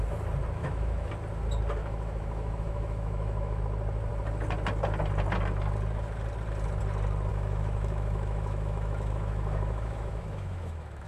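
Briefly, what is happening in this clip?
Diesel engines of a JCB backhoe loader and a tractor running steadily while the backhoe arm digs and loads soil, with a few sharp knocks from the bucket.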